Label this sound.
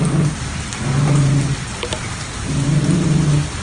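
dog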